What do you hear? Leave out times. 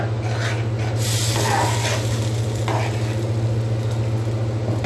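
A metal spoon stirring a thick, bubbling ragi flour and jaggery halwa mixture in a pan on the stove, scraping through it with a few sharp clicks of the spoon against the pan. The mixture is still cooking off its water before the ghee goes in.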